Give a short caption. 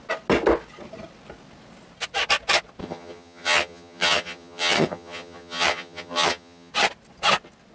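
Short, sharp knocks and clicks of wood being handled as a small pine box is fitted and fastened into a wooden test jig: a few scattered ones early.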